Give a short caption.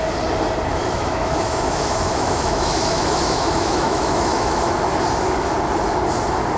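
Inside a C751B metro train car as it pulls away and speeds up.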